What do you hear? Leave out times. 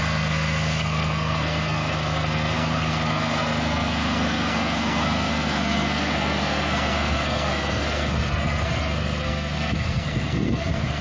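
Caterpillar C12 inline-six turbo diesel in a Freightliner FLD120 semi truck idling steadily.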